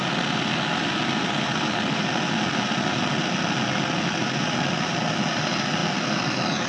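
Handheld gas brazing torch, burning the household cooking gas, with a steady, even hiss from its flame. The flame is playing on a copper pipe joint while a brazing rod melts into it.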